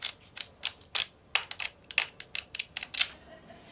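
Paper pages of a flick book being flicked through with a thumb: a quick, irregular run of sharp paper clicks that stops a little after three seconds in.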